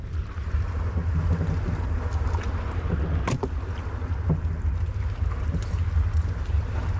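Steady low rumble with a few sharp clicks and knocks as a wire landing net and gear are handled on a small fishing boat's deck.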